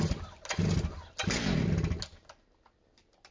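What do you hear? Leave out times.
Stihl MS 881 chainsaw's 121.6 cc two-stroke engine pull-started from cold: several short pulls of the starter cord, a pause.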